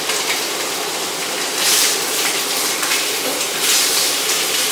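Food frying in a pan on high heat: a steady sizzle that swells briefly about two seconds in and again about four seconds in.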